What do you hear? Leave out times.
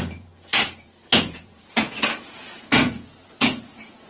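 Broken rock being handled and struck.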